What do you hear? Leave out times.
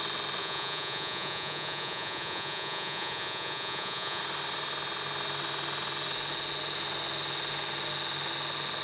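2x42 belt grinder running steadily, its abrasive belt grinding a steel strip with a continuous high hiss over a low motor hum.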